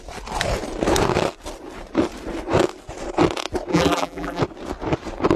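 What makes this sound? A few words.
ice chewing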